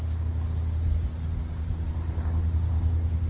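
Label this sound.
honeybees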